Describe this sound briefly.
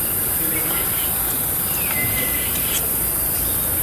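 Steady background ambience with a constant high insect-like hiss.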